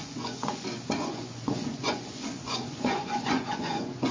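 Metal spatula stirring and scraping an onion-tomato masala around a metal kadai, scrape after scrape about two a second, over the sizzle of the frying oil. The masala is being fried with chilli powder and garam masala that have just been added.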